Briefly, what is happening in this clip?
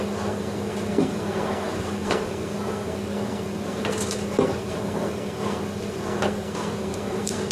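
Metal kitchen tongs clicking and hard frozen cornmeal fritters tapping down into an air fryer's perforated basket, one at a time.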